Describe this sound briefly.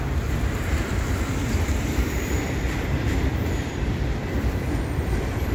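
Autorack cars of a long CN freight train rolling steadily across a steel girder bridge overhead, a continuous noise of wheels on the rails and bridge.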